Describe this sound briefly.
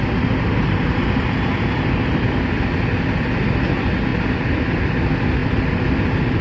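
Fire engine pump running steadily while water is pumped to the hose, a constant rumble with a hiss on top.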